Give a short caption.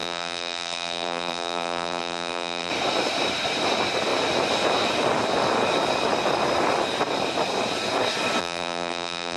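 Jet engines of a formation of taxiing military aircraft led by F-35 fighters, running with a steady high whine of several tones over a broad rush.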